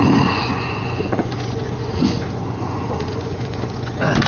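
A steady low hum with a few short knocks, a sound holding two high tones for about a second and a half near the start, and a loud sharp thump near the end.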